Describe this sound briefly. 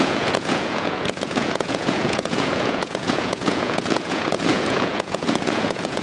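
Fireworks going off in rapid succession.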